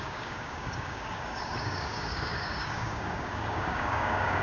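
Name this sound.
vehicle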